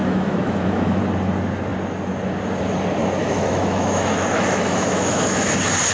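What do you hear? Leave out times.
Twin-turboprop airliner's engines at takeoff power during the takeoff roll: a steady low propeller drone.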